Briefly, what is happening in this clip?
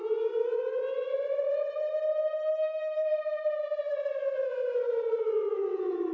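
Civil defence warning siren sounding one slow wail.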